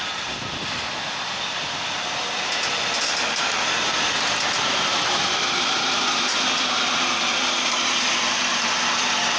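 A vintage double-decker bus's engine running as the bus drives past, growing louder as it approaches and staying loud as it goes by.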